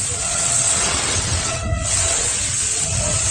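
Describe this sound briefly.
Double-stack intermodal freight train's container well cars rolling past close by: a loud, steady rush of wheel-on-rail noise over a low rumble.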